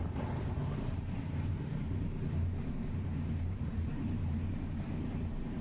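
Steady loud rumble of a moving Indian Railways sleeper-class coach, wheels running on the rails, heard from inside the carriage with its windows open.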